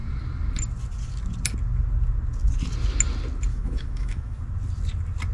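Light, scattered metallic clicks and ticks of small steel vanes being picked up and slipped into the rotor slots of a Bosch VE injection pump's vane transfer pump, over a low steady hum.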